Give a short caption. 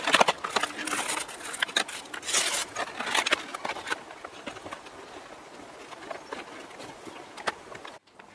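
Clear plastic packaging tray crinkling and rustling in irregular bursts as a model train is lifted out of it by hand.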